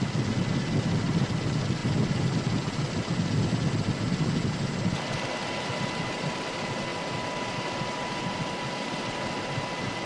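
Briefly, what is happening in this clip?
Steady drone of an aircraft's engine heard from on board, a dense low rumble with a thin high whine over it.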